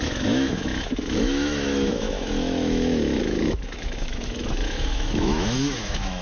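KTM two-stroke enduro dirt bike engine revving in repeated short bursts, its pitch rising and falling with each blip of throttle as the bike crawls over rock ledges. Near the end it settles to a steadier, lower note.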